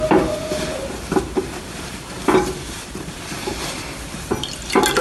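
Elderflower squash being strained by hand through a wet tea towel into a glass jug in a sink: a few faint knocks and squelches of the cloth being handled, then liquid dripping and trickling into the jug near the end.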